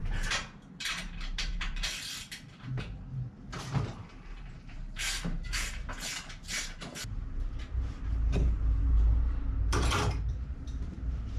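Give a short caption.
Bicycle repair work: tools and metal bike parts being handled, giving an irregular run of sharp clicks, knocks and clatters.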